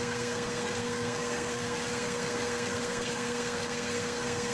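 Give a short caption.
Steady motor hum of kitchen machinery running, an even drone with a constant low tone.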